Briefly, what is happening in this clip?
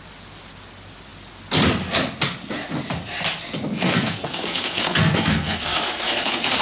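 Typewriter being typed on fast.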